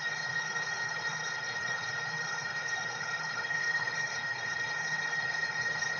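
Yamaha Seawing underwater scooter's electric motor and propeller running underwater: a steady high whine at one constant pitch over a watery hiss.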